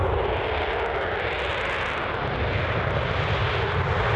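An F-15 fighter's twin jet engines at full afterburner during the takeoff roll and lift-off: a steady, loud rushing jet noise.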